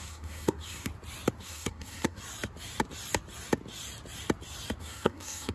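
Hand pump inflating an inflatable kayak's side pontoon through its hose: a steady rhythm of pump strokes, a short sharp click about two and a half times a second over a rushing hiss of air.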